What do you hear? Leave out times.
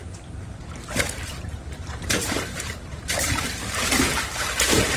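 Saltwater crocodile thrashing a hog carcass in a small concrete pool.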